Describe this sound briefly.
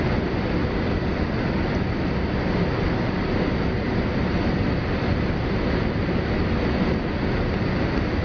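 Steady cabin noise of a Boeing 787-8 on low final approach, heard from a window seat: the Rolls-Royce Trent 1000 engines and the rush of air over the fuselage make an even, unchanging roar, with a few faint steady whine tones.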